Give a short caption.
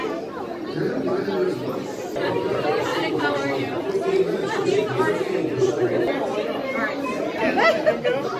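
Indistinct chatter of several people talking at once in a large room, with no single voice standing out.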